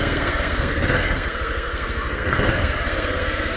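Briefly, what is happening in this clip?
Motorcycle engine running at low speed while the bike is eased into a parking spot.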